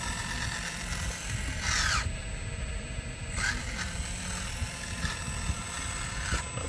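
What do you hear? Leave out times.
Radio-controlled scale Volvo excavator's small electric motors whining as the upper body slews and the boom and arm move. The whine rises and falls in pitch several times.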